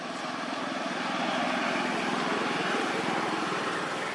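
Motor vehicle engine running with a steady hum, swelling to its loudest about halfway through and easing off, as of a vehicle passing.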